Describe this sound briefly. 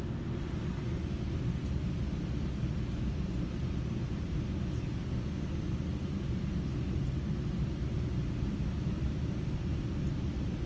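Steady low rumble of a GO Transit commuter train coach running at speed, heard from inside the passenger cabin.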